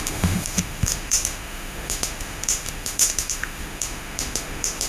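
A rapid, irregular series of sharp, close-miked clicks and taps, a few to several a second.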